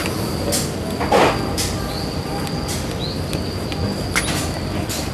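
A few faint, separate clicks and taps as small metal parts of a sprayer's piston pump are handled during disassembly, the loudest about a second in.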